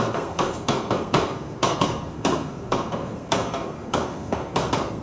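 Chalk writing on a chalkboard: sharp taps as the chalk strikes the board, about three a second at an uneven pace, with faint scraping between strokes.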